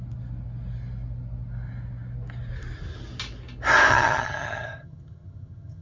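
A man draws a faint breath and then lets out a long, heavy sigh about four seconds in, lasting about a second, over a steady low hum.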